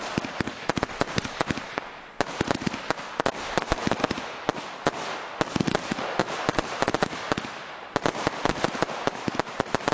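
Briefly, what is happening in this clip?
Pyroland Hypermaze, a 120-shot 20 mm crossette compound firework cake, firing.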